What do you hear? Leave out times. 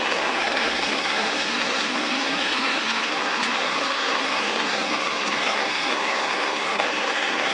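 Mercedes-Benz CLK GTR Roadster's 6.9-litre V12 running under way, heard from the driver's seat over a steady rushing road and wind noise.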